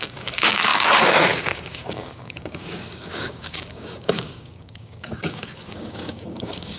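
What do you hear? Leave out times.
A cardboard shipping box being cut open with a utility knife and pulled apart by hand: irregular ripping of packing tape and cardboard, crinkling and the odd thunk as the box is handled.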